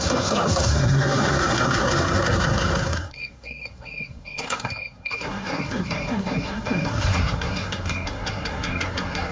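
Mercedes Sprinter van's diesel engine running, then cut off. A dashboard warning chime beeps about three times a second. A little over four and a half seconds in, the engine cranks, starts and idles, with the chime still beeping.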